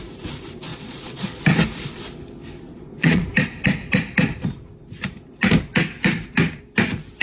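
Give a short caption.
Chef's knife chopping fresh flat-leaf parsley on a cutting board.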